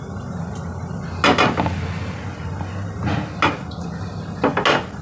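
Frying pan knocking and clattering against the gas stove's grate as it is moved and set down: a few sharp knocks in three groups, the loudest about four and a half seconds in, over a low steady hum.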